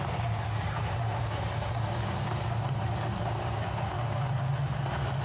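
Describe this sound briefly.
Mirage Volcano show erupting.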